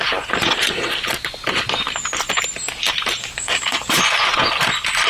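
Paper banknotes, a stack of $2 bills, rustling while being handled, with a soft clear PVC binder envelope crinkling as the cash goes back in. A steady run of small crackles and ticks, one a little louder about three and a half seconds in.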